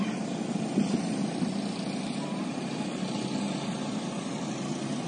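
Truck engine idling steadily at a distance, with one soft knock about half a second in.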